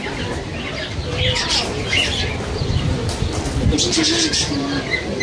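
A flock of budgerigars chattering: many overlapping short chirps and warbles, swelling into louder bursts about one and a half seconds in and again about four seconds in.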